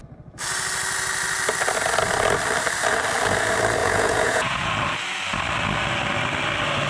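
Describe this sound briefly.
Saker 20 V battery-powered mini chainsaw running and cutting through wood, its electric motor whine mixed with the chain biting into the timber.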